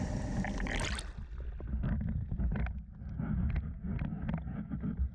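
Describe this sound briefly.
Water swirling in a vortex, heard from a camera submerged in it: a steady low churning rumble with a faint steady hum.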